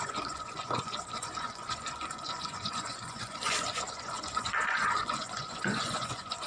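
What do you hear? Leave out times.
Honey-and-spice sauce of a mrouzia bubbling in a steel pot of meat and almonds, with a few sharp knocks and scrapes of a wooden spatula against the pot as it is stirred so it doesn't stick.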